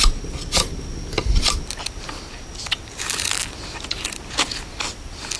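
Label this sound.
sugarcane peeling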